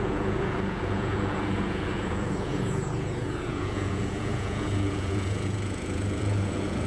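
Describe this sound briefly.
AgustaWestland AW139 helicopter running on the ground with a steady high turbine whine over a heavy rotor rumble.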